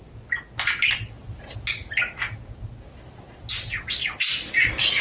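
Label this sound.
budgie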